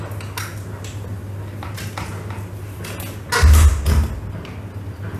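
A hand takes hold of a plastic remote-control toy excavator: a loud muffled knock of handling about three and a half seconds in, then a smaller one just after, over a steady low hum.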